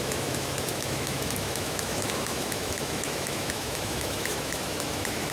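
Meat sizzling in a cast-iron skillet over a campfire: a soft steady hiss with irregular sharp pops and crackles, several a second.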